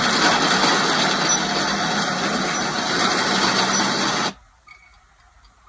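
Action-film soundtrack through a tablet speaker: a loud, even rushing noise over a steady low hum, cut off sharply about four and a half seconds in. Faint high ticks about once a second follow.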